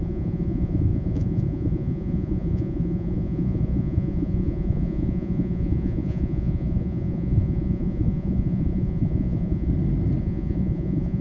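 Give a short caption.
Steady cabin noise of a Boeing 737-800 in flight, heard inside the cabin: a deep, even rumble from its CFM56-7B turbofan engines and the airflow, with a faint steady high whine over it.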